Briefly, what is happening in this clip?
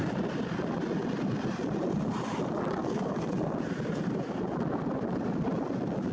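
Airbus A320-214 airliner's CFM56 jet engines running as it rolls out along the runway after touchdown: a steady, loud rushing noise that holds throughout.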